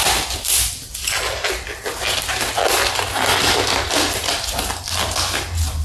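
Blue nitrile gloves being pulled on and worked over the hands: faint, irregular crinkling and rustling with short light clicks. A low steady hum comes in near the end.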